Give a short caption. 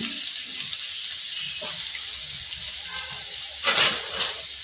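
Chopped onion, green chilli and curry leaves sizzling in hot coconut oil in a kadai, a steady hiss.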